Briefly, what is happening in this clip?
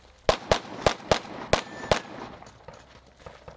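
Rapid handgun shots in two strings.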